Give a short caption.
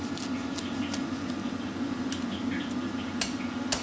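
Meat cleaver chopping through a raw goose onto a wooden chopping block.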